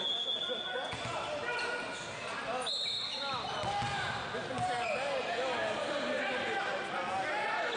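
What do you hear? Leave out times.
Basketball game sounds in an echoing gymnasium: a ball bouncing on the hardwood floor amid players' and spectators' voices calling out.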